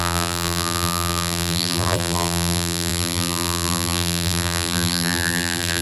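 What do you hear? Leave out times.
Birds calling over a steady background hiss.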